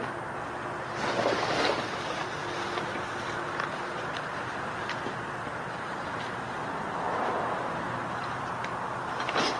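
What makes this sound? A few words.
thrown trash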